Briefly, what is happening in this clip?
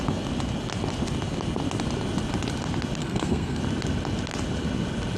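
Wood campfire crackling.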